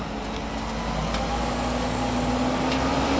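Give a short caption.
Fendt 724 tractor's diesel engine working under load while pulling a reversible plough through stubble. Its pitch drifts up and down as the load changes. There are a few sharp knocks.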